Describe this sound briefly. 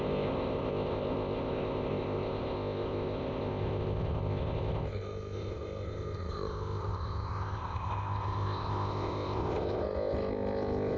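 Electric inflator pump running steadily as it inflates an inflatable dock, with a steady drone.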